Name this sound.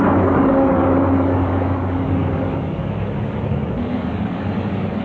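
jet airliner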